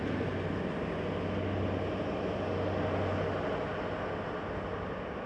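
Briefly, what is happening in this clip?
DB Class 218 diesel-hydraulic locomotive working under power as it pushes a passenger train away: a steady engine drone with a low hum that slowly fades as the train recedes.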